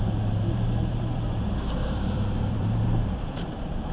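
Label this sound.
truck engine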